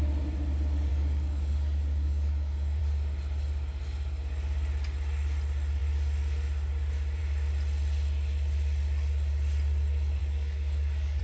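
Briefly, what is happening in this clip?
Long Island Rail Road diesel train running with a loud, steady low rumble.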